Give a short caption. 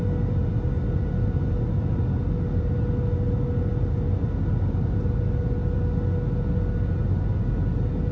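Airbus A319 cabin noise in flight on approach: a steady low rumble of airflow and engines, with a steady humming tone over it.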